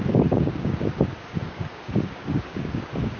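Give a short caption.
A steady, even hiss.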